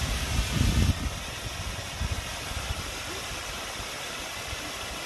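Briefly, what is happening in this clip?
Meat and greens sizzling in a pan over a wood fire: a steady hiss, with a few sharp crackles and pops from the burning wood.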